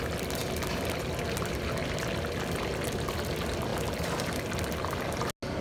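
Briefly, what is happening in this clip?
Vegetable samosas deep-frying in hot oil in a steel wok: a steady, dense sizzle and crackle of bubbling oil.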